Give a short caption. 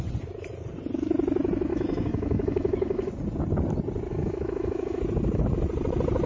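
Small motorcycle engine running at low speed, a steady low rumble with a pulsing pitched drone.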